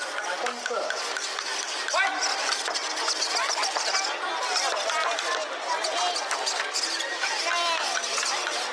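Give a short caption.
Audience voices and chatter filling a sports hall, with scattered clicks and clatter from small humanoid fighting robots' servos and metal feet on the ring floor.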